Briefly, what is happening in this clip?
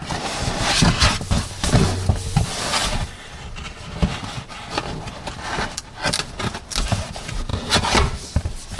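Gloved hands handling a cardboard box: the card rubbing and scraping as it is turned and slid open, with scattered sharp taps and clicks.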